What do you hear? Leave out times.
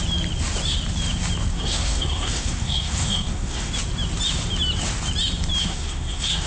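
Outdoor ambience.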